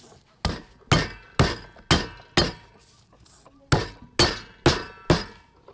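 Garlic cloves being smashed with the flat of a cleaver on a wooden chopping block: sharp whacks with a short metallic ring, about two a second. Five whacks, a pause of a second, then four more.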